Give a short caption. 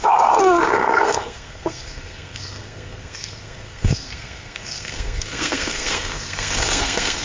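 A francolin call.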